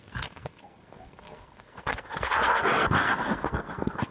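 Plastic zip-lock bag crinkling and rustling as it is handled, loudest for about two seconds near the end, after a single knock about half a second in.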